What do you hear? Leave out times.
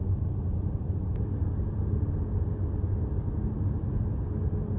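Steady low rumble of outdoor background noise with no distinct events, only a few faint clicks.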